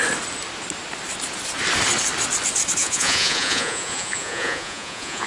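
Scratchy rustling of dirt being rubbed off a freshly dug-up find, lasting about two seconds from about one and a half seconds in, with a faint click about half a second in.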